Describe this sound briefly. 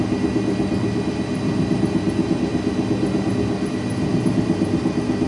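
Two coin-operated launderette front-loading washing machines in their spin cycle together: a steady low drum hum with a fast rotating rhythm and a faint high whine.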